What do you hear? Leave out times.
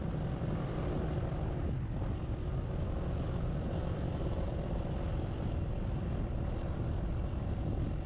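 Small motorcycle engine running at riding speed, a steady hum that shifts a little in pitch as it slows and picks up again, under continuous wind and road noise.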